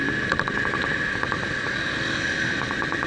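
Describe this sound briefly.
Motorcycle engine running on the move, heard from the bike itself.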